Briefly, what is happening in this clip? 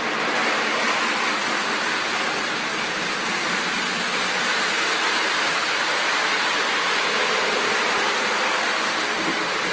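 Lionel O-scale model train rolling along its track, a steady, even rushing rumble of wheels and motor.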